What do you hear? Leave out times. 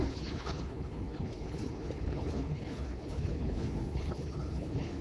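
Long Island Rail Road passenger train under way: a steady low rumble of the ride, with scattered faint clicks.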